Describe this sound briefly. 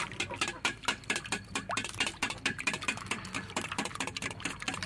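Eggs being beaten by hand in a stainless steel bowl.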